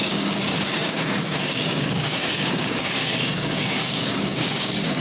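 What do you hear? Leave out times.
Automatic multihead weigher and vertical packing machine running.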